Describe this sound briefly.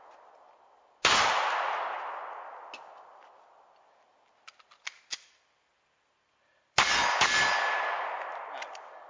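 A shot timer's beeps.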